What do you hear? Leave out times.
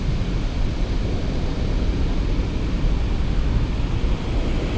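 Wind rushing over the microphone of a camera on a moving bicycle, mixed with tyre and road noise: a loud, steady rush with a heavy low rumble.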